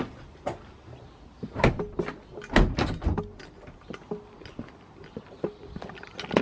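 Back door pulled shut, with a cluster of loud knocks and rattles about two to three seconds in, then footsteps on paving slabs.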